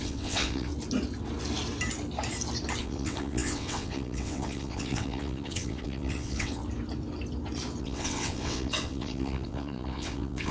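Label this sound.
cutlery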